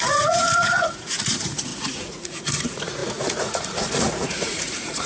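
A log being fed into the firebox of a wood-burning stove: scattered knocks and clicks as the wood is pushed against the brick and embers. A brief bird call sounds near the start.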